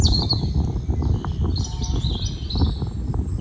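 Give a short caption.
Many small birds chirping and calling at sunrise, a dawn chorus of short chirps and quick sweeping whistles, over a steady low rumble.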